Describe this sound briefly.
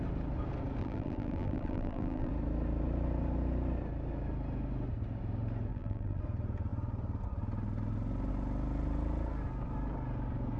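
Quad bike engine running while riding, its note rising and falling with the throttle.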